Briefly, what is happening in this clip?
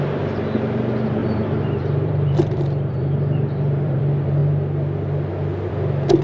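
Road traffic on a town street heard from a moving bicycle: passing cars and a steady low hum.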